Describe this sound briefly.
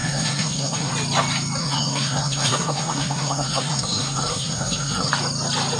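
Caged ready-to-lay pullets clucking and calling.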